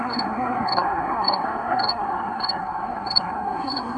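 Railroad grade-crossing bell ringing steadily, a little under two strokes a second, warning of an approaching train.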